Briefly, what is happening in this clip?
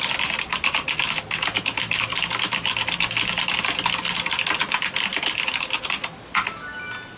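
Bifrend iMagic G-MASTER Custom LED mechanical keyboard with clicky blue switches being typed on.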